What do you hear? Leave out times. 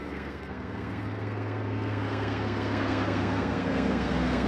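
Consolidated PBY-5A Catalina flying past, its two Pratt & Whitney R-1830 Twin Wasp radial engines running with a steady drone.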